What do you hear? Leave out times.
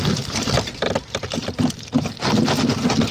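Live small fish flapping and slapping wetly against each other and against a nylon mesh net on concrete, a dense patter of small clicks and slaps.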